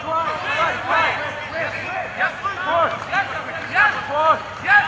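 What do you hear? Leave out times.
Several people shouting and calling out at once during rugby play, in short overlapping calls with no clear words.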